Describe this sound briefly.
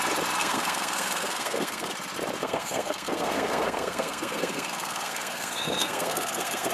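A 2021 Iseki Sanae five-row rice transplanter running as it plants, its small engine and the working planting mechanism making a steady mechanical clatter, rising and falling in loudness as the machine moves past.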